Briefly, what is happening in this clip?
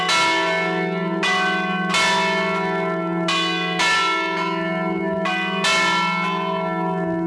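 A five-bell church tower peal, the bells struck over and over in an irregular, overlapping rhythm.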